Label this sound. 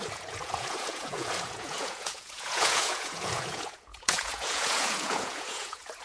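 water splashing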